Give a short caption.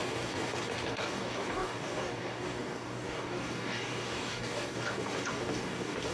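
A cloth wiping over the plastic housing of a Singer Simple sewing machine: a steady rubbing, broken by a few light taps and clicks as the gloved hands move over the case and needle plate.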